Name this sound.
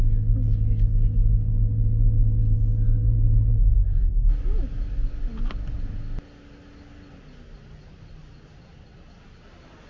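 vehicle engine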